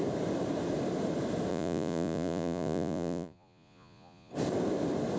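Hot air balloon's propane burner firing in two loud blasts of rushing flame: one of nearly four seconds, then after about a second's break another that starts up again and keeps going.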